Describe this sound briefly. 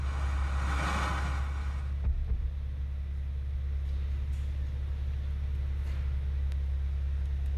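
2018 Kia Stinger's 2.0-litre turbocharged four-cylinder idling steadily, heard as a low rumble inside the cabin.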